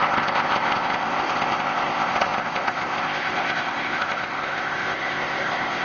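Countertop blender running steadily at full speed, blending chopped lemons with mint leaves, water and a little ice: the first blend of a lemon-mint drink, before it is strained.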